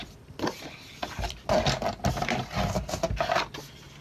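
Paper being handled and set on a paper trimmer and scoring board: scattered rustles and light clicks.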